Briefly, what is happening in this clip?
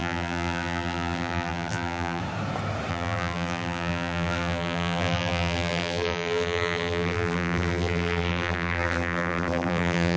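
Road traffic.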